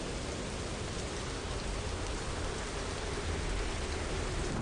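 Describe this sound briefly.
Thunderstorm with steady rain.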